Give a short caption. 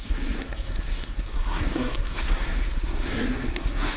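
Wind buffeting a GoPro's microphone.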